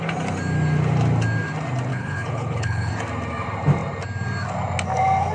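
Toy RC dump truck's reversing alarm beeping, a short high beep about every three-quarters of a second, over a low motor hum as it backs up. A single knock comes about four seconds in, and near the end the beeps stop and a steady whine starts as the dump bed begins to tip.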